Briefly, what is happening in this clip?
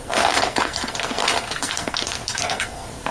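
Plastic F-pack pouch crinkling in several irregular bursts as it is squeezed and tipped to empty its contents into a carboy of wine.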